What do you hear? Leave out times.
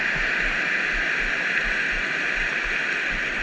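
Rushing water of a rocky mountain trout creek running over riffles and small rapids, a steady rush.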